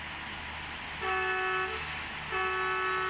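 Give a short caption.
Pakistan Railways passenger coaches rolling past on the rails with a steady rumble of wheels.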